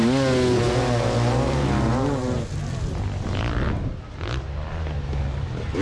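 Several motocross bikes' engines revving hard, their pitch rising and falling in waves as the riders accelerate and shift, over a steady low drone of more engines. The revving eases about two and a half seconds in and picks up again near the end.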